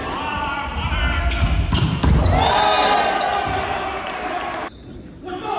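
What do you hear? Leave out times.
Volleyball game sounds in an echoing gymnasium: players and spectators shouting and calling, with the thumps of the ball being struck and hitting the floor.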